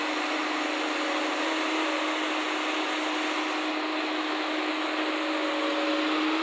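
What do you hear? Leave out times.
JCB crawler excavator's diesel engine and hydraulics running steadily while it works, a constant drone with a steady hum that holds throughout.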